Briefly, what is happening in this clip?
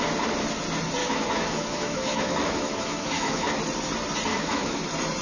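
Screw air compressor running: a loud, steady, hissy machine noise that does not change.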